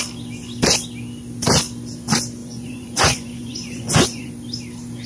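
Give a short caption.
Hammer strikes.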